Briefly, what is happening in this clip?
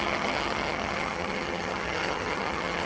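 A pack of hobby stock race cars running together on a dirt oval: a steady, distant drone of several engines with no single car standing out.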